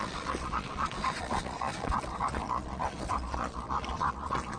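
A German hunting dog panting, a quick, even rhythm of short breaths several times a second. A single sharp click comes about two seconds in.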